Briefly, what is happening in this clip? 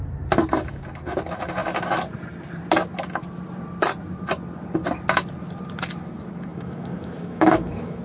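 Scattered metal clicks, clinks and knocks of a cordless angle grinder being taken apart by hand on a wooden table: battery, guard, flange and nut coming off and being set down.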